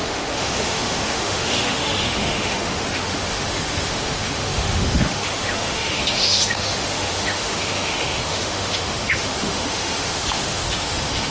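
Outdoor ambience of steady wind noise with birds calling: three short bursts of rapid chattering notes and scattered single chirps, and one low thump about five seconds in.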